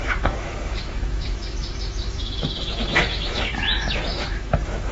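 A bird singing: a run of short high chirps and a quick trill in the middle. Faint taps of fingertips dabbing chalk paste through a silk-screen stencil on fabric.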